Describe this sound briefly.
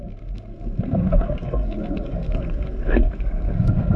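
Underwater sound heard through a camera housing: low, rumbling water and bubble noise in surges.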